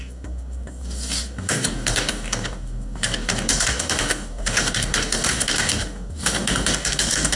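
Typing on a computer keyboard: quick runs of keystrokes in about four bursts, starting about one and a half seconds in and stopping just before the end.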